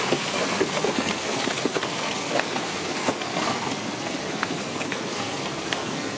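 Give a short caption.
Landslide of mud, rock and trees pouring down into a lake.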